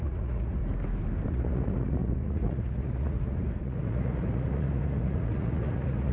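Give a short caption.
Fishing boat's engine running with a steady low hum under wind noise on the microphone and the sea.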